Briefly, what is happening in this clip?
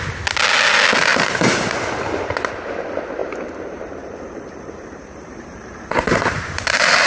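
Boomwow Bling Show BW1548 25-shot consumer firework cake firing.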